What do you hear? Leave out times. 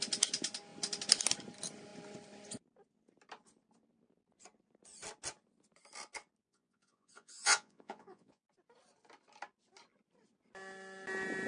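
Pull saw cutting a wooden board in fast, steady strokes, its teeth rasping.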